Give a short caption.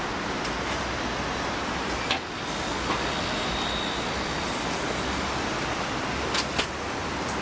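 Steady city street traffic noise, with cars and a bus passing.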